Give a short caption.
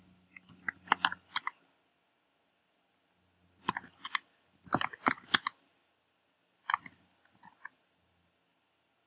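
Typing on a computer keyboard: short bursts of key clicks separated by pauses.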